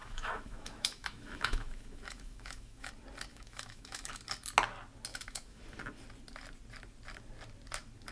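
Small irregular clicks and ticks of hand disassembly: a precision screwdriver backing small screws out of a combination deadbolt's plastic rear housing, with the lock body clicking as it is handled. There are several clicks a second, unevenly spaced.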